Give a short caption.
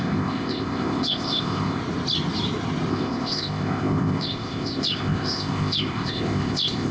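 Small birds chirping.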